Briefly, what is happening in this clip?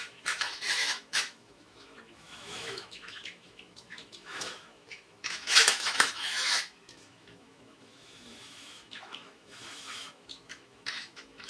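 Hands handling a plastic bubble-wand toy and blowing bubbles through the wand: several short hissing bursts, about five in all, with softer rustling and scraping of plastic between them.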